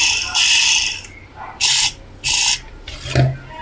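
A small metal drill chuck fitted on a 775 DC motor, handled and turned by hand: four short scraping rubs, then a sharp click about three and a half seconds in.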